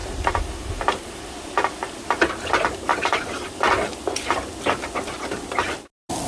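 Cooked potatoes being stirred and mashed in a metal saucepan, the utensil knocking and scraping against the pot in irregular strokes, two or three a second. Near the end this breaks off and a steady hiss follows.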